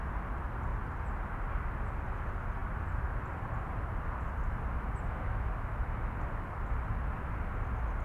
Weetfeld, Hamm, Germany - Zur Gruenen Aue 1
some car and cycle traffic, birds around the wetlands south of Wilhelm Lange Strasse…
vereinzelt Motor- und Fahrradverkehr; Vögel um die Feuchtgebiete südlich der Wilhelm-Lange Strasse…
Before due to meet some representatives of an environmental activist organization in Weetfeld, I’m out exploring the terrain, listening, taking some pictures…
Ein paar Tage vor einem Treffen mit Vertretern der “Bürgergemeinschaft gegen die Zerstörung der Weetfelder Landschaft”, fahre ich raus, erkunde etwas das Terrain, höre zu, mache ein paar Fotos…
“Citisen Association Against the Destruction of the Environment”
(Bürgergemeinschaft gegen die Zerstörung der Weetfelder Landschaft)